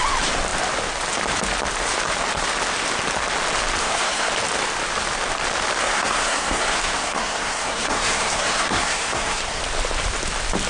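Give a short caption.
Steady rain falling, with many sharp ticks of single drops striking close by.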